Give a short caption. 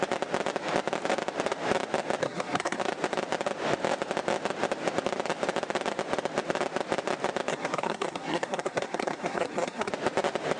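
Daylight fireworks going off as a continuous barrage.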